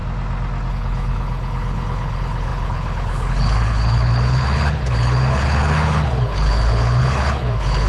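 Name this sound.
tractor engine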